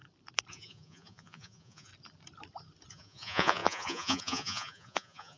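Water lapping and sloshing against the hull of a small wooden outrigger boat, with scattered sharp knocks and a brief louder burst of splashing and knocking about three and a half seconds in.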